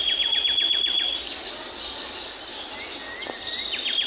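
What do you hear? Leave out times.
Weaver birds calling.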